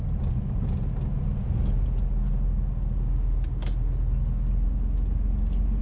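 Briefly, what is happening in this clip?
Mercedes-Benz truck's diesel engine and tyres rumbling steadily while driving, heard from inside the cab.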